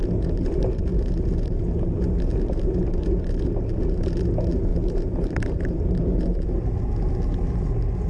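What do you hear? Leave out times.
Cyclocross bike being ridden off-road: a steady rumble of wind and tyres on the microphone, with the bike rattling and a few sharp knocks over bumps.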